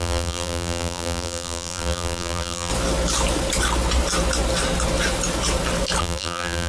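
Close-miked chewing of butter-toasted gijeongtteok (Korean fermented rice cake): soft, crisp mouth clicks and smacks, growing more frequent in the second half.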